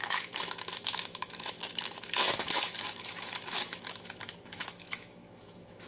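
Foil wrapper of a trading-card pack crinkling and tearing as it is opened, loudest near the middle, then quieter for the last second or so.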